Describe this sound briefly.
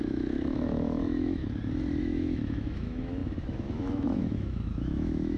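Dirt bike engine running under way, recorded on the moving bike, its revs rising and falling as the throttle is worked. A few brief knocks are heard.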